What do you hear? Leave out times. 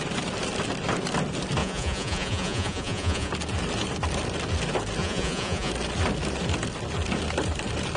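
Hailstorm: hailstones and rain pelting down in a dense clatter of many small impacts, with heavy storm noise.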